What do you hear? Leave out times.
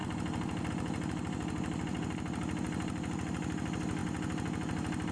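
Single-cylinder Yanmar diesel engine of a two-wheel hand tractor running steadily with a fast even knock while pulling a moldboard plough through soft wet paddy mud.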